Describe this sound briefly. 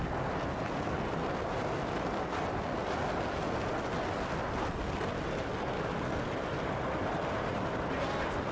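Category 4 hurricane winds with driving rain, buffeting the microphone: a loud, unbroken rush of wind noise that holds steady.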